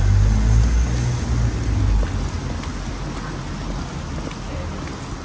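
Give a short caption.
Steady rain falling.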